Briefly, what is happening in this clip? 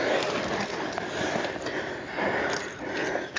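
Scuffle on a carpeted floor: clothing and tactical vests rustling and rubbing as several men wrestle and hold down a man, with scattered small knocks of gear.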